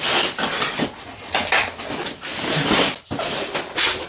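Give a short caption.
A cardboard graphics-card box being handled and its lid folded shut: rustling and scraping of cardboard, with a few light knocks.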